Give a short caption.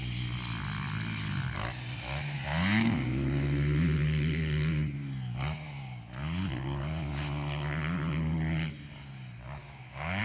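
Motocross motorcycles running on a dirt track, engines revving up and falling back over and over with throttle and gear changes.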